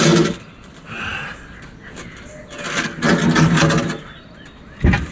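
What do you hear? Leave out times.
A man grunting and straining as he tips a heavy treated pine 6x6 post end over end.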